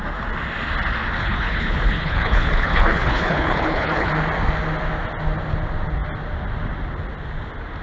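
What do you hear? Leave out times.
City street traffic.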